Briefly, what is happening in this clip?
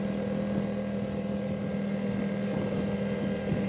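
Small 4-horsepower outboard motor running steadily at constant throttle, pushing a small boat along.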